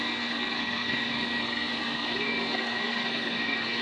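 Electric food processor grinding a thick shami kabab mixture of minced meat and chana dal, its motor running steadily with a constant hum and a high whine.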